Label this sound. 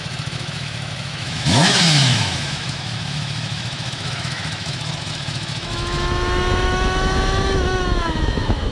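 motorcycle engine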